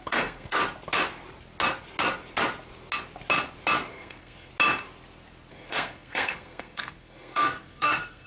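Hand hammer striking a red-hot flat steel bar on an anvil: about seventeen sharp blows in uneven groups, each with a short metallic ring, with a pause of a second or two near the middle. The bar is being forged into a dog-leg offset bend.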